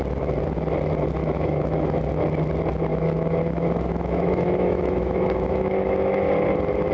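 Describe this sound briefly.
Rally car engine heard from inside the cabin, driven hard on a special stage: the revs climb and drop repeatedly as it pulls up through the gears and shifts, over steady road and tyre noise.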